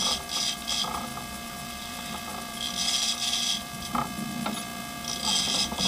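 Steady mechanical hum of a sport-fishing boat's engine, with clusters of short, high, raspy bursts about every two to three seconds.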